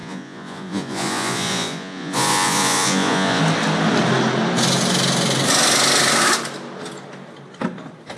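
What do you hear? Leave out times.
Pneumatic wheel guns rattling in short loud bursts during a pit-stop tyre change on a GT race car.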